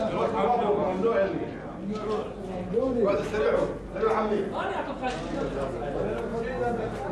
:jaramanah: :abu antars cafe: - eleven